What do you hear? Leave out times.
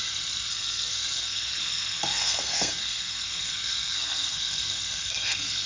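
Steady hiss of a pot boiling on a portable gas stove, with about eight short clinks and scrapes of utensils against the pot and a ceramic bowl.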